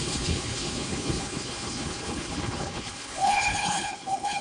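A train running along the track, heard from a carriage window. About three and a half seconds in, the locomotive's whistle sounds a single-pitched blast of a bit over half a second, followed by a short second toot.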